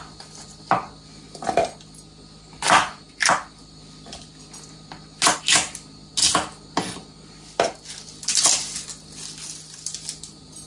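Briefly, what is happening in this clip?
Knife chopping onion and green seasoning vegetables on a wooden cutting board.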